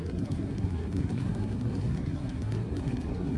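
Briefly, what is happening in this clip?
Airbus A320 cabin noise over the wing during landing and rollout: a steady rumble of engines and rushing air.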